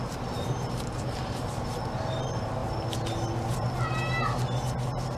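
A steady low hum with scattered light clicks. About four seconds in comes a single short, meow-like animal call lasting about half a second.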